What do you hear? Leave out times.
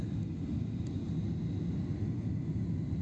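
Steady low roar of a Ryanair Boeing 737 heard from inside the passenger cabin: engine and airflow noise as the jet descends on final approach to land.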